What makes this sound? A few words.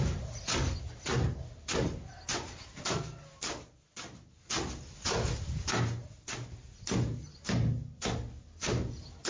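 hoe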